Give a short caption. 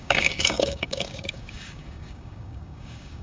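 A pomegranate being pried and broken open by hand: the leathery rind tearing and crackling in scattered small crunches.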